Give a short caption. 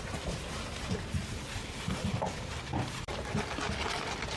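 Sheep and lambs eating grain from a rubber feed pan: scattered clicks and knocks of muzzles and teeth working through the kernels and bumping the pan.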